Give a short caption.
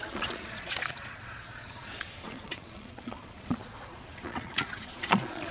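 Bare hands digging and scooping in soft wet mud.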